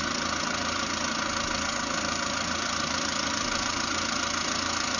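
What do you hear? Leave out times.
Daihatsu Taruna EFI four-cylinder petrol engine idling steadily while the ignition timing is set by turning the cam sensor.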